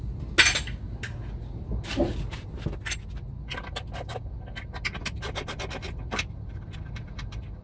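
Socket ratchet at work on the outboard's lower-unit bolts: a sharp metallic clack about half a second in, then a long run of quick, light clicks as the ratchet is swung back and forth to back the bolts out.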